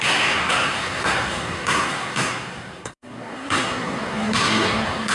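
A football being juggled with bare feet: faint, sharp kicks about twice a second, each trailing off in a short echo, with a brief break a little past halfway.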